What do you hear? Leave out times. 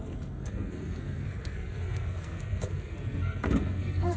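A car engine idling with a low steady rumble.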